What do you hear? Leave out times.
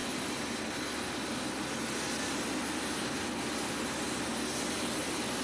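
Aircraft engines running, a steady, even noise that holds unchanged throughout.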